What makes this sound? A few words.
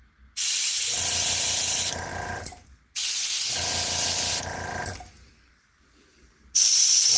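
airbrush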